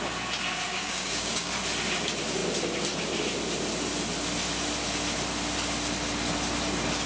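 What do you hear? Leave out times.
Old circular sawmill's machinery running steadily.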